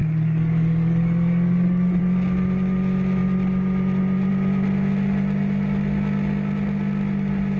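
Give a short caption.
Onboard sound of a race motorcycle's engine held at high revs at speed.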